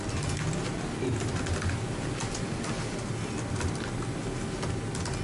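Typing on a computer keyboard: scattered, irregular keystrokes and key clicks, heard faintly over low room noise.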